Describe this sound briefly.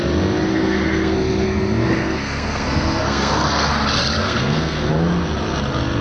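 Drift cars' engines revving up and down under hard throttle while their tyres squeal and skid, more than one engine heard at once.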